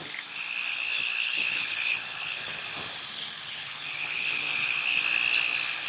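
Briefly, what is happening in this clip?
Makita finger sander (a narrow-belt electric sander) running below full speed, its belt grinding across carved wood. The motor's whine wavers in pitch and the sound swells and dips as the belt is pressed on and eased off the wood.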